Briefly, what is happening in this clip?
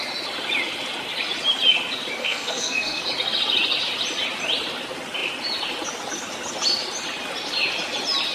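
Many small birds chirping and twittering in a dense chorus over a steady background hiss.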